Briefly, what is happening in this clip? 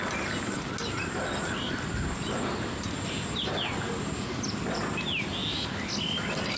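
Outdoor ambience with scattered small clicks and a few short bird chirps.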